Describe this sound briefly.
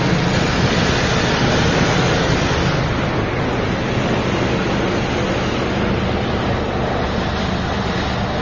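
Belanger Vector in-bay automatic car wash spraying water over the car, heard muffled from inside the cabin over a steady low hum.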